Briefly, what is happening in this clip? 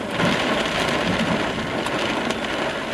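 Rain falling on a car's roof and windshield, heard from inside the car: a dense hiss of drops.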